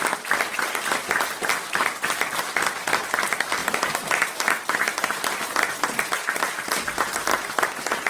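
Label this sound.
applause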